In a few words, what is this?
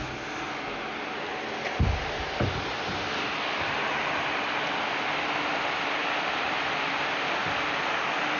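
cordless drill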